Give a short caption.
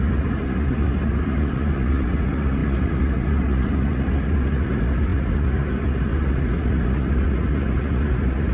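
Steady low vehicle rumble heard inside a car's cabin, with a few faint clicks.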